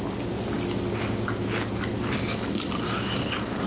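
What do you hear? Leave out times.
Mouth chewing and crunching a spoonful of Cinnamon Toast Crunch cereal in milk: many short, irregular crackles, with a metal spoon now and then clinking in a plastic bowl.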